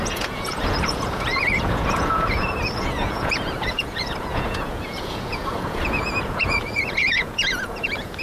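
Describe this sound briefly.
African wild dogs twittering and squeaking.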